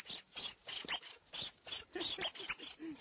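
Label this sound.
small animal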